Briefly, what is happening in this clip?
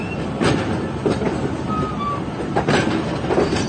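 Passenger train's wheels clacking irregularly over the rails as it pulls out of a station, under a steady rolling rumble, with a few brief wheel squeals.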